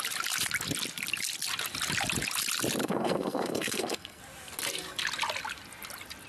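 Water splashing and sloshing in a container, with scattered clicks and knocks, and a denser rush of water for about a second midway.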